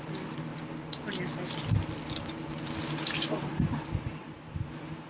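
Clear plastic pastry wrapper crinkling in short crackly bursts as it is handled, with two soft thumps in the middle.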